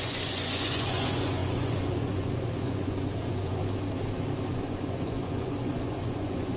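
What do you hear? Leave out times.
Chicken and vegetables sizzling in a frying pan as they are stirred with a wooden spatula.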